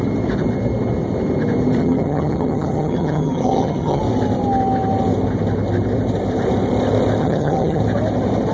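Airliner cabin noise while taxiing: a steady low drone of the aircraft's engines. About two and a half seconds in, a faint thin tone glides up and down for a couple of seconds.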